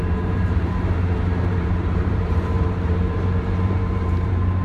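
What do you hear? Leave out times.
Cummins ISC inline-six diesel of a New Flyer D40LF transit bus running steadily at freeway cruising speed, heard from inside the cabin as a loud low drone with road noise, easing off briefly a few times.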